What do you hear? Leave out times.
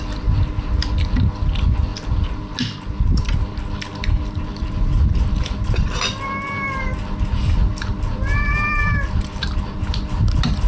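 A cat meowing a few times, short calls that rise and fall in pitch, over clinks of spoons on plates.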